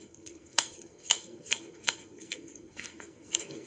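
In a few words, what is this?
scissors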